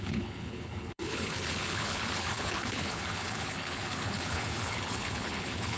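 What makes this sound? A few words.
simmering food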